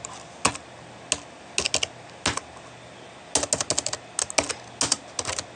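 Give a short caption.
Typing on a slim low-profile computer keyboard: quick, light key clicks in uneven runs with brief pauses between them.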